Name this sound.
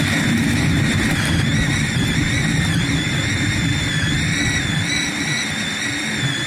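food chopper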